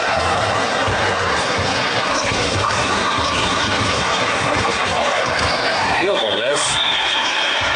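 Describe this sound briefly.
Basketball bouncing on a hardwood court amid players' voices echoing around a large hall.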